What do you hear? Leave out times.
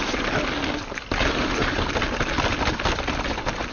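Mountain bike riding down a dirt trail: wind rushing over the microphone, tyres rolling on the trail, and the bike knocking and rattling over bumps.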